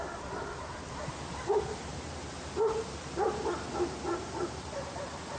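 A dog barking over steady outdoor ambience: two single barks, the louder one about two and a half seconds in, then a quick run of shorter, softer barks.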